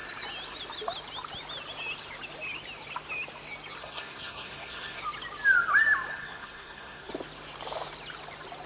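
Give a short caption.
Rainforest wildlife chorus: a steady wash of high chirping calls.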